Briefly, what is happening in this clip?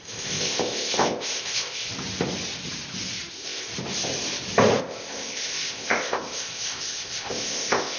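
Dried drywall compound being hand-sanded with a flat sanding pad on a pole sander: a rasping rub in repeated back-and-forth strokes.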